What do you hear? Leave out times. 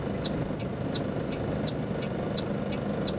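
Diesel engine of a Mercedes-Benz Atego bitruck running steadily, heard from inside the cab as it rolls slowly.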